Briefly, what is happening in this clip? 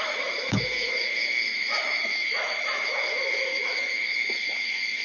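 Nursing puppies whimpering softly in short, wavering cries, over a steady high-pitched drone.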